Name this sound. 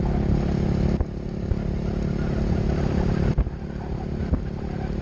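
vehicle engine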